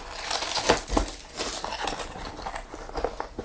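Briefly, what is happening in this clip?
Foil-wrapped trading-card packs crinkling and cardboard boxes being handled, with many small sharp clicks and taps.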